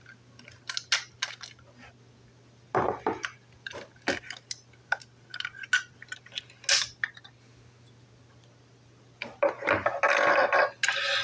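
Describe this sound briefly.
Small plastic parts of a toy train clicking, tapping and rattling as they are handled and pried apart by hand.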